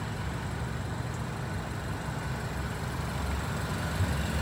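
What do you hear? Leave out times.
A vehicle engine running at low revs.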